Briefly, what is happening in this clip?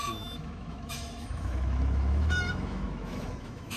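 Loaded dump truck reversing, its reversing alarm sounding over and over above the diesel engine running.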